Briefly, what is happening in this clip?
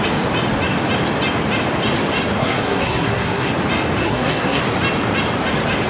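Natural outdoor ambience: a steady, even hiss with small birds calling throughout, in quick series of high chirps and short, sharp downward-sweeping calls.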